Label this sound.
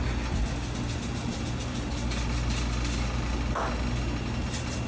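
kitchen items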